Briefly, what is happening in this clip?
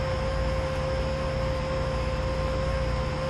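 Steady hum with a thin high whine and hiss throughout.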